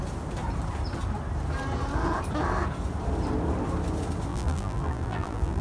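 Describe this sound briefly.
Chickens clucking as they feed on pumpkin.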